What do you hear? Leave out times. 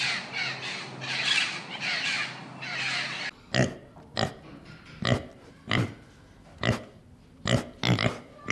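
Parrots calling in rapid runs of shrill squawks and chatter, with two short pauses.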